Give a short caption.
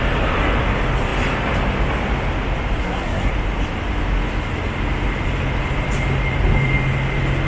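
Steady city background noise with a constant low hum, typical of distant traffic and building ventilation plant around an enclosed courtyard.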